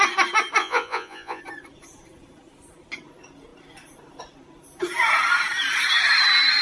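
A person snickering for about two seconds, then a quiet stretch with a couple of faint clicks as a jar lid is twisted off. About four and a half seconds in comes a loud hissing noise lasting to the end.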